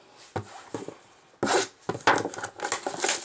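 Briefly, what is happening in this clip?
Shrink-wrapped cardboard trading-card box handled on a tabletop.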